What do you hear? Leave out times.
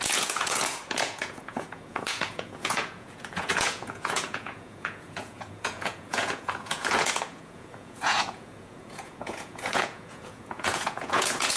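Plastic microwave steam-cooking pouch crinkling and crackling as it is handled.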